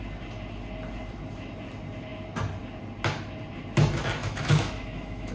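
A knife being pushed through a raw chicken's breastbone and knocking on a plastic cutting board: four sharp knocks about two thirds of a second apart, over a steady low hum.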